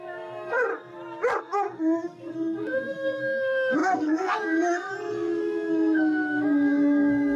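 German Shepherd howling: a few short sliding yelps in the first half, then one long howl held from about the middle, slowly dropping in pitch.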